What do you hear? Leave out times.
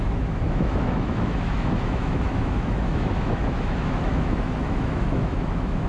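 Wind buffeting the microphone over the steady low drone of a ship's engine and exhaust, with a few even hum tones and no change in level.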